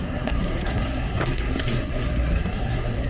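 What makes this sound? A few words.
background rumble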